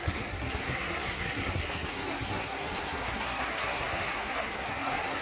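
Volvo diesel city bus engine running with a steady low rumble; a faint whine comes in about halfway through.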